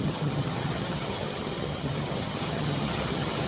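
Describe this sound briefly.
Indian Ocean surf breaking on a limestone headland and washing through the rocks: a continuous rush of foaming water.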